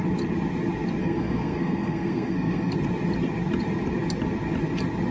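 Pen drawing on paper: faint scratching strokes with scattered small ticks, over a steady low room hum.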